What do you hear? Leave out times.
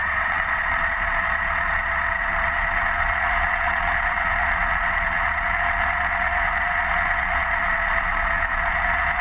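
Electric motor and propeller whine of a Multiplex FunCub model plane heard from its onboard camera, with wind rush over the airframe. The whine holds steady.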